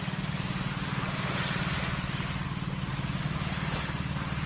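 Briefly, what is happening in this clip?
Small waves washing onto a sandy beach.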